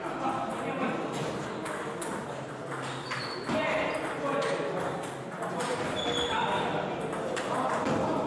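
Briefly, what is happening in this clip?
Table tennis ball clicking repeatedly off rubber paddles and the table during rallies, with more ping-pong clicks from neighbouring tables. Background crowd chatter fills the hall.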